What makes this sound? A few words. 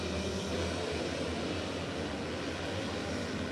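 motocross bikes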